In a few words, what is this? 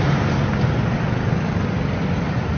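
vehicle engine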